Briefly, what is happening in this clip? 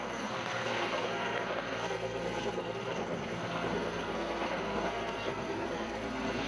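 Sikorsky S-64 Skycrane firefighting helitanker flying overhead with its snorkel hose hanging.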